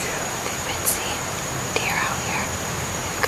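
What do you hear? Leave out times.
A woman whispering, with a faint steady high-pitched whine behind it.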